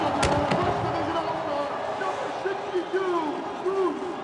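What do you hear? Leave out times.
Stadium crowd cheering and shouting, many voices overlapping and swelling.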